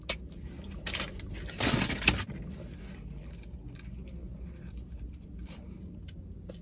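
Eating a burger: the paper wrapper rustles briefly about two seconds in, with a few small clicks and quiet chewing over a low steady hum.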